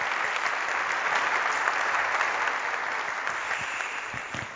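A large audience applauding, a dense patter of many hands clapping that thins out and fades over the last second or so.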